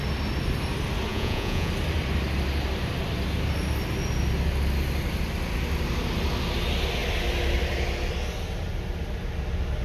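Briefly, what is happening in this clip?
Slow, dense road traffic heard from inside a car: a steady low rumble of engines and tyres.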